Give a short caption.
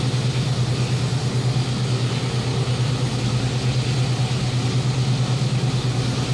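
Steady low machine hum, unbroken and even in level.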